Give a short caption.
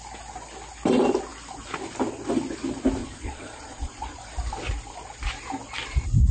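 A woven bamboo back basket being handled and shouldered.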